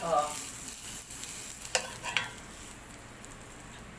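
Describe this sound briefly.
Minced garlic and oil sizzling in a frying pan while a metal spoon scrapes and clinks against the pan, lifting out stir-fried broccoli florets.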